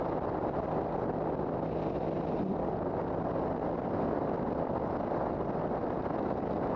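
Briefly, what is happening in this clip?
Steady wind rush on a helmet-mounted microphone at road speed, with the 2007 Triumph America's 865 cc parallel-twin engine humming faintly underneath at a constant pitch.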